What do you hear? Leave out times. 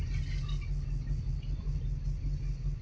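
Steady low rumble of a container port, with faint scattered clatter above it.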